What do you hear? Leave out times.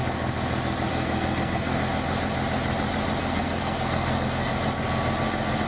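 Caterpillar 3406 inline-six turbo diesel in a Peterbilt 379 dump truck idling steadily.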